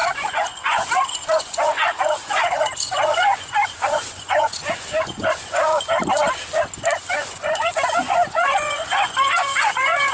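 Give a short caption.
A pack of beagles baying on a rabbit's scent trail.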